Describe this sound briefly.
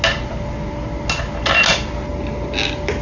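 Metal clinks and clatters of steel case bolts and washers being handled and slid into a Subaru EJ22T engine case, in several short bursts.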